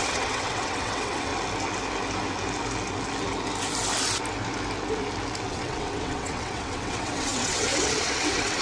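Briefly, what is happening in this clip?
Semolina bonda batter deep-frying in hot oil: a steady loud sizzle that starts as the batter goes into the oil.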